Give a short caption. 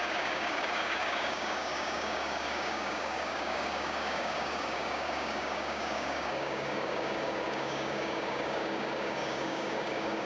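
Tractor diesel engine running steadily under load as grass silage is spread and packed on a clamp. The tone changes abruptly at cuts between shots.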